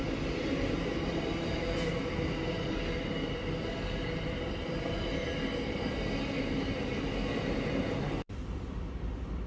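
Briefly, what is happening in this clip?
Container freight train rolling past at close range: a steady rumble and clatter of wagon wheels on the rails.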